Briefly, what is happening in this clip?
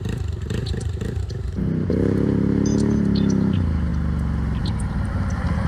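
Quad bike (ATV) engine running under way.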